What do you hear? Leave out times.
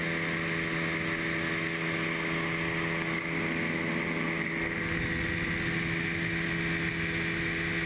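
Microlight trike's engine and pusher propeller running at a steady cruise note in flight, with wind rushing over the open cockpit.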